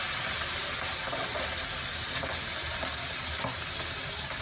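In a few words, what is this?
frying food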